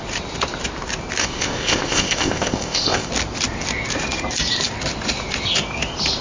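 Bamboo chopsticks scratching and poking through a ficus root ball, loosening compacted soil: a run of irregular dry scratches, crackles and ticks, with one sharper click about four and a half seconds in.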